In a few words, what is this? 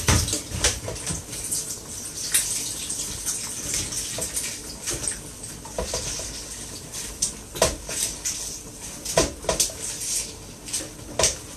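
water tap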